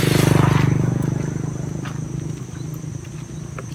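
Small motorcycle engine passing on the road, loudest in the first second and then fading away.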